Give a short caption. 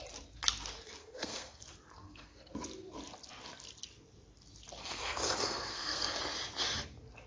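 Close-up eating sounds: chewing and crunching of mutton innards, rice and raw greens eaten by hand.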